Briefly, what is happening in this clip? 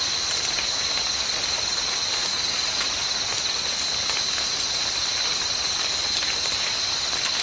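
Steady, unbroken high-pitched drone of an insect chorus.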